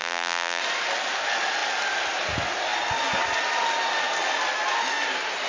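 Live audience applauding steadily, with scattered voices from the crowd.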